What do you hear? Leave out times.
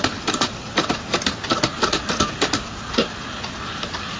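Hand-operated boiler test pump being worked, with a dense run of metallic clicking and rattling from its handle and valves. Before that there are scattered small metallic clicks as pipe fittings are handled.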